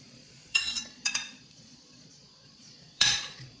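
Metal cutlery clinking against a plate while a banana pancake is cut open: two light clinks in the first second and a half, then a louder ringing clink about three seconds in.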